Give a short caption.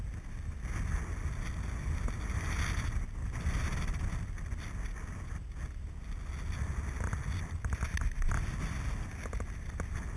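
Wind buffeting the camera microphone of a paraglider in flight: a steady low rumble that swells and eases.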